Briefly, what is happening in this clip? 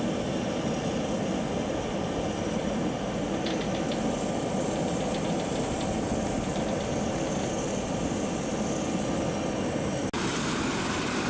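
Jet airliner engines running with a loud, steady noise.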